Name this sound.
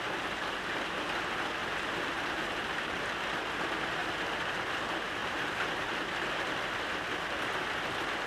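rain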